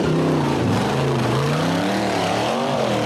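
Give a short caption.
Rock bouncer's engine revving hard.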